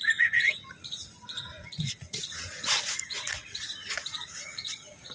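A German shepherd puppy whimpering in a quick run of short, rising high notes in the first second, with birds chirping in the background.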